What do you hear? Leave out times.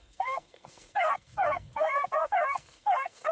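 Beagles baying as they run a rabbit's scent line.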